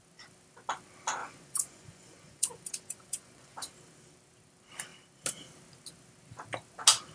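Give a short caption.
Irregular light clicks and taps of a person signing: hands striking and brushing together, with mouth noises from lips and breath, over a faint steady hum.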